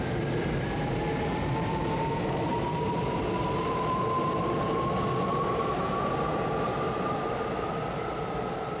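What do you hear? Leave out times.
Tokyu 3020 series train's Mitsubishi SiC-MOSFET VVVF inverter whining as the train accelerates away, with several tones climbing steadily in pitch over wheel and motor rumble.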